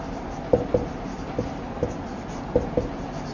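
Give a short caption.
Marker pen writing on a whiteboard: faint, short, irregular strokes and taps as figures are written.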